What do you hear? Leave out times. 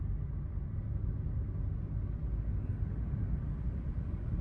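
Steady low rumble of road and engine noise inside a moving car driving along a paved mountain road.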